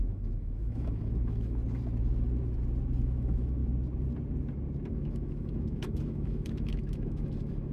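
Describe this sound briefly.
Off-road 4x4's engine and drivetrain droning inside the cabin as it drives slowly along a snowy forest track, the pitch of the drone shifting a little now and then, with a few short knocks from the rough track.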